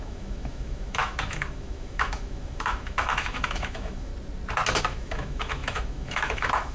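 Computer keyboard typing: several short runs of keystrokes over about six seconds, the last of them near the end, as a terminal command is keyed in.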